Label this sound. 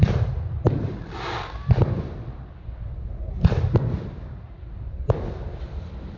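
fireworks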